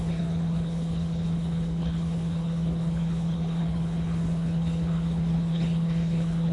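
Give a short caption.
Rubbish truck standing with its engine running: a loud, steady, even hum.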